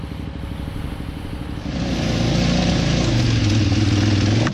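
Adventure motorcycle engine running at low revs on a rough stony trail. About two seconds in it gets louder, with a hiss of wind and track noise over a steady low engine hum.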